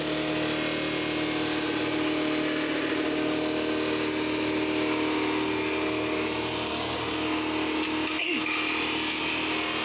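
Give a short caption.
Electric-motor-driven sawdust making machine running steadily as wood is ground into fine sawdust: a continuous mechanical hum and grinding at a constant pitch.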